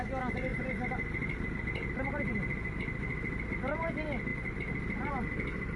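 Heavy diesel truck engine idling with a steady low rumble, under a steady high-pitched whine, while voices talk in short phrases in the background.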